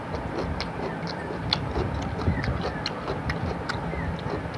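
A person eating rice and fish curry by hand, close to the microphone: chewing and lip smacking make a run of sharp, wet mouth clicks, several a second and irregular, over a steady low rumble.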